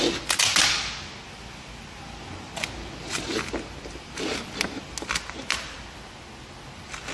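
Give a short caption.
Gloss black vinyl wrap film crackling and snapping as a plastic squeegee presses and sweeps it into a grille recess.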